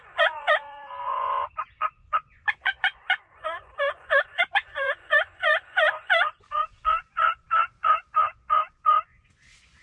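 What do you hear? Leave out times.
Turkeys calling.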